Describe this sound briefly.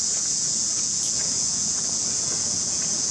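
Steady high-pitched drone of insects outdoors.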